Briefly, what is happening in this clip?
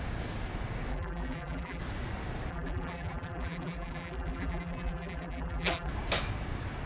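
Steady background noise, an even hiss over a low rumble.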